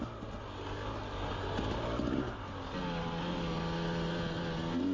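Hard-enduro dirt bike engine running at low revs with a couple of short throttle blips, then held steady at higher revs from about three seconds in.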